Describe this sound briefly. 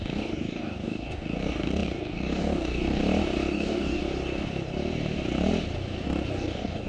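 Motocross motorcycle engine of the twin-shock era under hard riding, revving up and dropping back again and again as the throttle is opened and closed.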